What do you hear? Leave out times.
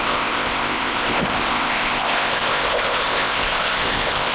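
Water running in a small creek, a steady rush.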